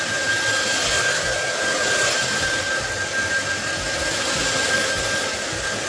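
Handheld hair dryer running steadily on its hot setting: an even rush of air with a thin, steady high motor whine, quickly drying wet short hair.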